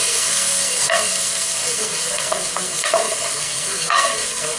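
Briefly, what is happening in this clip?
Chicken sizzling steadily in a nonstick frying pan.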